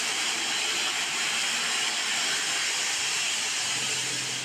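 The Flying Scotsman steam locomotive venting steam while standing: a loud, steady hiss that cuts off sharply near the end.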